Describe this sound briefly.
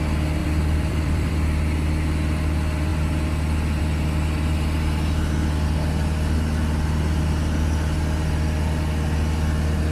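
Cessna 152's four-cylinder Lycoming engine and propeller in cruise, heard from inside the cabin as a loud, steady drone.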